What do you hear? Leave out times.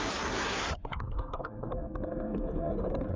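Small waterfall's loud, steady rushing roar.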